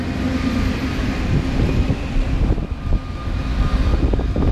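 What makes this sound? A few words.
excavator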